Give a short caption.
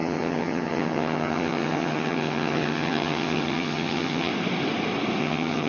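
Ocean surf breaking and washing up the beach: a steady rushing noise.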